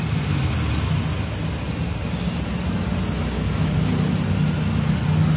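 Mitsubishi Canter truck's four-cylinder diesel engine running with its freshly re-set injection pump, the revs and loudness rising a little in the last couple of seconds.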